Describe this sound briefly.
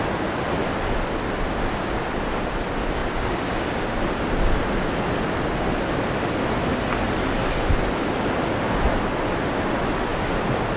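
Sea waves breaking on rocks.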